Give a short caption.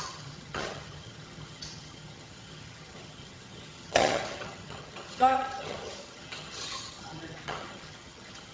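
Table tennis ball clicking off the paddles and bouncing on the table in a slow, irregular rally, with pauses between strokes.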